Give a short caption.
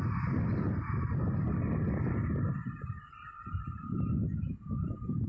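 Road traffic on a multi-lane avenue: cars, pickups and a minibus driving by below.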